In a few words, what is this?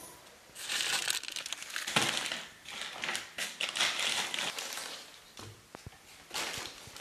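knife cutting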